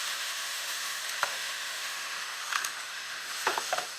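Sliced onions and green and red peppers sizzling steadily in bacon grease in a frying pan, with a few sharp clicks of metal tongs against the pan and glass baking dish.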